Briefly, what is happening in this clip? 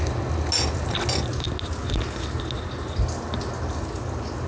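Shallots and garlic frying in a little hot oil in a wok, with scattered crackles and pops of spitting oil over a steady low hum.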